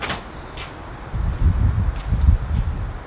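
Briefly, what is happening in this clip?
A white uPVC patio door being unlatched and opened.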